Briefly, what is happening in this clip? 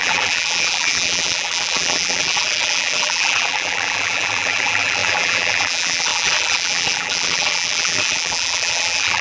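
Bench table saw ripping planks into strips.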